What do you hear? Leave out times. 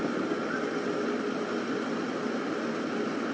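Fire engine idling in a steady, even drone, with a few faint constant tones over it.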